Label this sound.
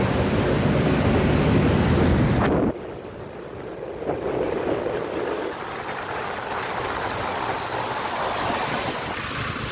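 bus engine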